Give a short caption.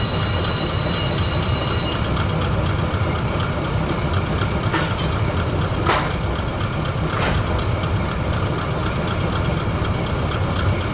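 Diesel railcar standing at a station with its engine idling: a steady low rumble.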